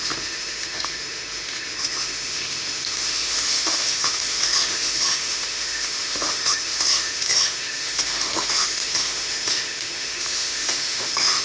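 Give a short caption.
Sliced onions and dried red chillies sizzling in hot oil in a metal kadhai, with a metal spatula scraping and clicking against the pan as they are stirred.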